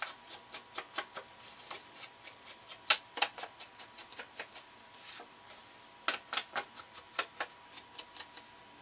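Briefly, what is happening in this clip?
Paper and cardstock being handled on a craft mat.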